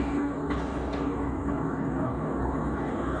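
Caterpillar hydraulic excavator's diesel engine running steadily under load as the boom lifts and swings a full bucket of soil, with two short knocks about a second in.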